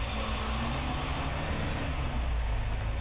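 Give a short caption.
Double-decker bus under way, heard from inside: a steady low engine and road rumble with the occasional knock and rattle from the bodywork.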